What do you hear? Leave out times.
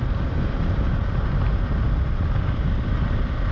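BMW F800GS parallel-twin engine, on its original stock exhaust, running steadily under way as the motorcycle is ridden.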